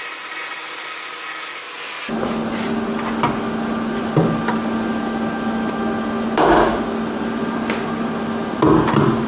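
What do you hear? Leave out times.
MIG welder laying spot welds on a steel repair panel, each a short burst of crackling hiss.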